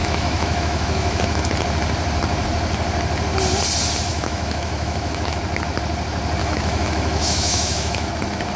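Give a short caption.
Fire engine's diesel engine running steadily.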